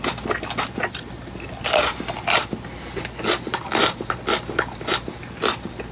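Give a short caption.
A person chewing raw serrano peppers: a steady run of crisp crunching and wet chewing, with three louder bites spread through.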